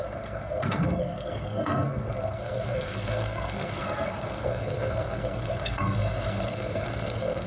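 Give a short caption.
Butter melting and sizzling in a hot oiled metal frying pan on a gas burner.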